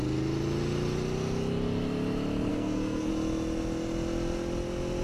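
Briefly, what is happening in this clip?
2021 Aprilia Tuono Factory's V4 engine running steadily at low revs.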